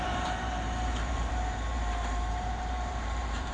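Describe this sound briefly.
Massey Ferguson 385 tractor's diesel engine running steadily under load while pulling a tine cultivator through the soil.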